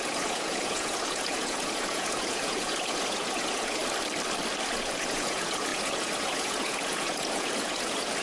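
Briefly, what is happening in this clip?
Shallow river water rushing steadily over stones and gravel, an even continuous stream sound.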